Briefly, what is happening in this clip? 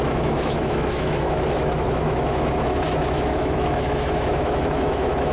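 1977 Caterpillar D8K crawler dozer's turbocharged six-cylinder Cat D342 diesel running steadily, heard from inside the cab. A few brief clicks or rattles sound over it.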